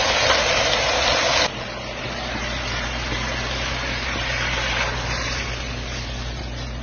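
A loud, steady rushing hiss cuts off suddenly a little under two seconds in. It is followed by a quieter pouring of thin liquid from a plastic jug into an aluminium pressure cooker full of vegetables and sauce, over a low steady hum.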